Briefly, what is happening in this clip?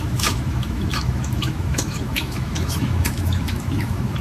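A person biting kernels off a corn cob and chewing.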